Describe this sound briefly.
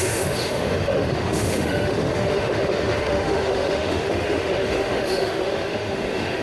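Double-stack intermodal well cars rolling past: a steady rumble of steel wheels on the rails.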